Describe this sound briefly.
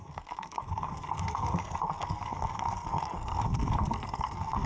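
Underwater sound through a submerged action camera: constant crackling and clicking.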